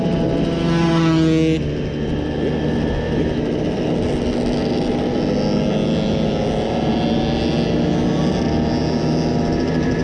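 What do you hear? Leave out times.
Several Simson 50 cc single-cylinder two-stroke moped engines running together under way.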